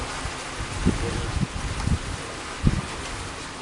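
Wind buffeting the microphone on an open boat deck, irregular low gusts over a steady hiss of wind and water.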